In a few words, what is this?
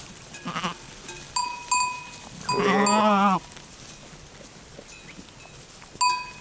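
livestock bell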